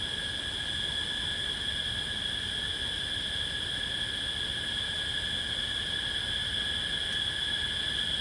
華龍巷, 埔里鎮Nantou County - In the woods
In the woods, Cicada sounds
Zoom H2n MS+XY